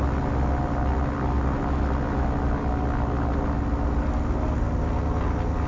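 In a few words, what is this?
aircraft engine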